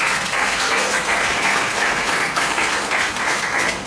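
An audience applauding: steady clapping of many hands.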